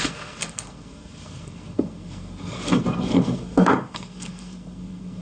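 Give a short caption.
Hand-pushed carving gouge paring linden wood in short scraping cuts.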